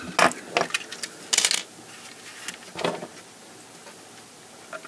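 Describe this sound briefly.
Small screwdriver working on a plastic wall socket: scattered clicks, light plastic taps and small metallic ticks as screws are undone and the socket's casing is prised apart.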